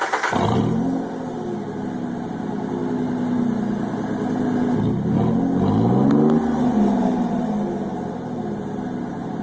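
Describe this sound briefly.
Ford F-150's 4.2-litre V6 through a Flowmaster 10 Series muffler and dual 3½-inch tips, cats and resonators kept.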